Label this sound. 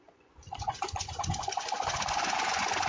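sewing machine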